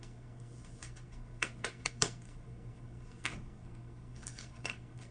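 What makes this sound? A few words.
card pack wrapper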